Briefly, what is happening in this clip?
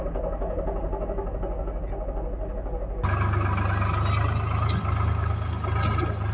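Swaraj 735 FE tractor's three-cylinder diesel engine running under load as it drags a land-leveling scraper blade through dry soil.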